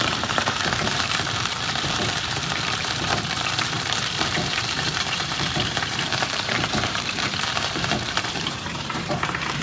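Sardines with sliced garlic and shallots sizzling steadily in hot oil in a non-stick frying pan, stirred with a spoon. A brief thump near the end.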